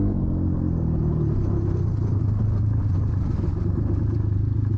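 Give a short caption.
1991 Honda XR200R's single-cylinder four-stroke engine running under load, its pitch rising and falling again and again as it accelerates, shifts and rolls off.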